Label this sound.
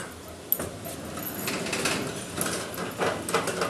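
keys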